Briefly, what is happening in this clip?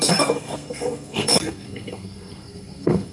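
A fork clinking and scraping against a plate.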